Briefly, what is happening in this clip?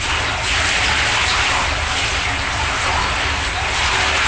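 Water pouring steadily from a plastic bucket into the water tank of an evaporative air cooler, a continuous splashing stream.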